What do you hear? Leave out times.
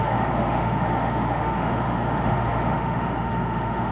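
Yanmar compact tractor's diesel engine running steadily while it pushes snow with a rear blade, slowly growing fainter as it pulls away.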